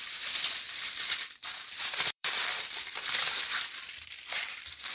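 Clear plastic bag around a new camera crinkling and rustling on and off as it is lifted from its box and handled.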